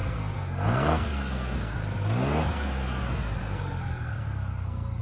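Yamaha TMAX 560's parallel-twin engine through an Akrapovic titanium exhaust, blipped three times from idle about a second and a half apart, each rev rising and falling quickly, then settling back to a steady idle.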